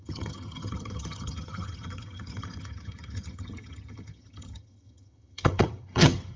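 Water poured in a thin stream into a plastic cup, splashing steadily for about four seconds and fading as the pour stops. Near the end, two loud bumps.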